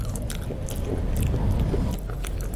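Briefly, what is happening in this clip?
Close-miked ASMR eating sounds: crunchy chewing and wet mouth clicks in a dense, irregular run, over a steady low hum.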